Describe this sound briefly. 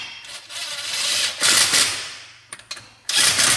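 Impact wrench working a wheel-hub bolt: a softer run of rapid hammering.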